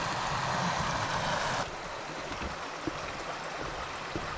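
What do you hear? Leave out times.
Steady rushing of creek water.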